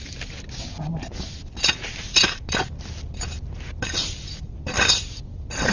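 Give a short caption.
Machete scraping and chopping into dry sandy soil, a quick, irregular series of gritty strokes.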